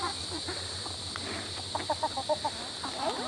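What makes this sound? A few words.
chicken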